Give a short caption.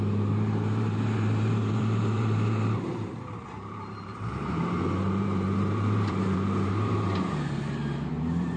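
Heavy diesel earthmoving machinery working under load to free a wheel loader stuck in mud.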